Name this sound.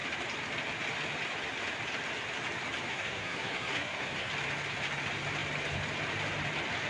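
rain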